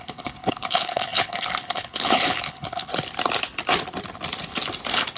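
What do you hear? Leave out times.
Foil wrapper of an Upper Deck hockey card pack being torn open and crinkled.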